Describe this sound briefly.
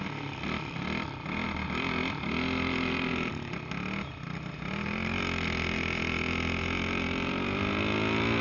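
Dirt kart engine racing hard.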